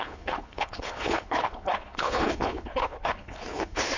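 Enoki mushrooms in chili oil being slurped and eaten, a rapid, irregular string of loud, noisy slurps, several a second.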